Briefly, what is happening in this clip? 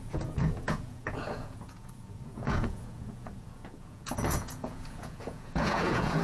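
Plastic storage bin and its lid knocking and clicking as they are handled.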